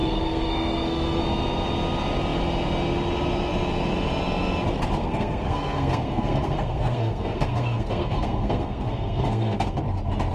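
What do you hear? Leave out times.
Rally car engine heard from inside the cockpit under hard acceleration, its pitch climbing through the gears and dropping back at each quick upshift.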